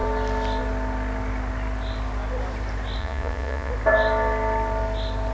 Lazy afternoon 60 km from Warsaw. Tractor, church bells, birds...